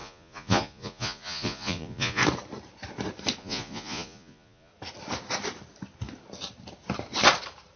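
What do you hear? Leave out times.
Handling noise of pens and a sketchbook.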